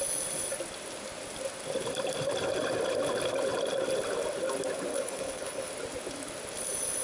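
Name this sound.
scuba regulator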